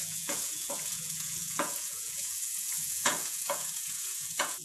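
Chopped capsicum and onion sizzling in hot oil in a black wok-style pan while a wooden spatula stirs them, scraping and knocking against the pan about six times. The sizzle drops off near the end.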